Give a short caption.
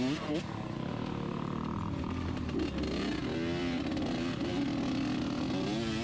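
Small off-road vehicle engine revving, its pitch rising and falling again and again as the throttle is opened and shut.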